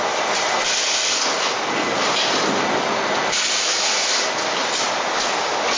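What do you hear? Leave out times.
Bottled water carton packing machine running, a steady mechanical clatter as its gripper heads pick up rows of bottles.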